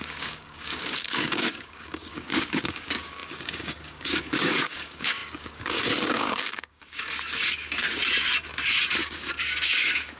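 Rustling of a fabric carry bag as the folded metal plates of a Skotti portable grill are taken out of it, in irregular bursts with a few sharp knocks.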